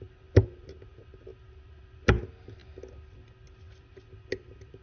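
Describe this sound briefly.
Irregular small metallic clicks and taps of a screwdriver tip working a piston lock ring into the bore of a 1985 Yamaha VMax brake master cylinder, pressing it to seat fully in its groove. There are about a dozen sharp ticks, a few in quick clusters.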